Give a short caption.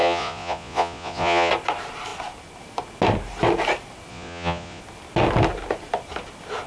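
Cloth or brush rubbing and scratching over a leather shoe during hand cleaning and care, in a steady run of small strokes and rustles.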